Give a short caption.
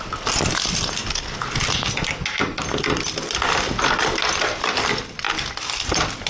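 A bunch of keys jangling and clicking in a door lock, among footsteps and small knocks of handling.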